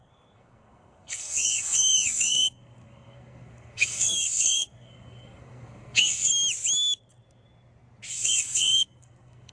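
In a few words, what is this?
whistle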